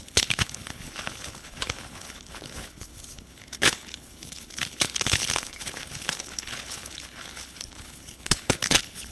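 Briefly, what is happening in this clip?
Blocks of gym chalk being crushed and crumbled by hand.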